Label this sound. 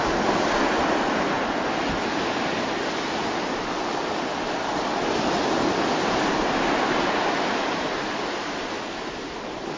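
ambient noise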